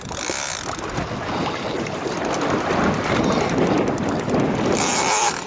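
Wind buffeting the microphone over the steady rush of a boat at sea. It swells in two gusts, one near the start and one about four and a half seconds in, and under it a fishing reel clicks quickly and faintly as the line is wound in.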